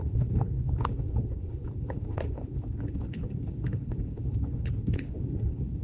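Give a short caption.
Guinea pig chewing a vitamin C cookie: faint, irregular crunching clicks over a low steady rumble.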